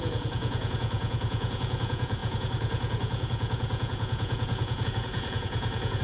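Motorcycle engine idling steadily, with an even, fast pulse.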